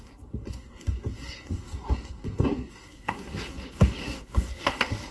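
Wooden rolling pin rolling out pizza dough on a countertop, with hands pressing the dough: a run of irregular soft knocks and thumps as the pin and dough meet the counter.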